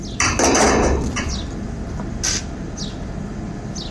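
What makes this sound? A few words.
coal scoop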